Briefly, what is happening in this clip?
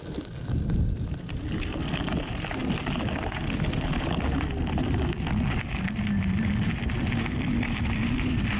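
Ninebot One E+ electric unicycle's tyre rolling over a gravel path, with wind rumbling on the microphone.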